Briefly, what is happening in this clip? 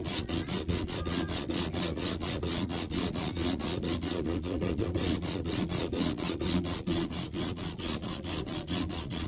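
Coarse 80-grit sandpaper rubbed by hand along the edges of wooden boat ribs in quick, even back-and-forth strokes, smoothing off the sharp edges.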